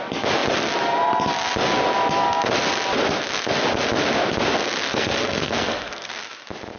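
Fireworks going off: a fast, dense run of bangs and crackles from aerial shells bursting, fading out over the last second or so.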